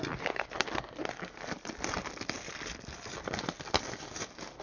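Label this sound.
plastic wrap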